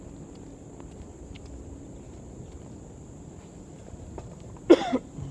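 Tennis rally with faint pops of the ball off the rackets every second or two. About four and a half seconds in comes a short grunt close to the microphone, the loudest sound here. A steady high insect buzz runs underneath.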